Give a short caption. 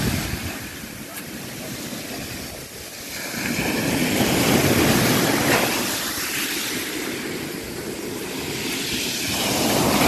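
Sea waves breaking on the shore.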